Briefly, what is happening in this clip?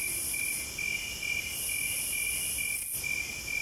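Insects chirping steadily in a cricket-like chorus.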